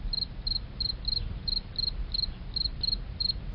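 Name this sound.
cricket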